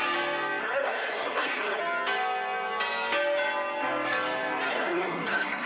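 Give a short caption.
Church bells ringing a distesa (full swing): the eight-bell concert in C cast by Pasquale Mazzola in 1879, striking thick and fast with each stroke ringing on into the next.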